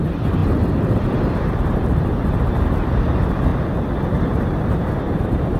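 Wind buffeting the microphone of a skydiver's camera under an open parachute canopy: a steady, loud, low rumble of rushing air.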